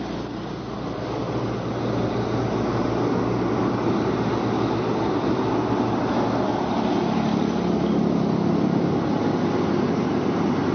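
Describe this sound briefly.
Hino 500 dump trucks driving past with their diesel engines running.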